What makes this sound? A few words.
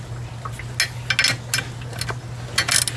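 ratchet wrench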